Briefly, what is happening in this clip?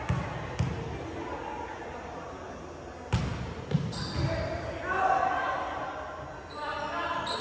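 A short whistle blast.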